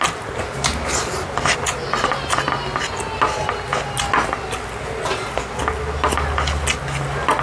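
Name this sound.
cutlery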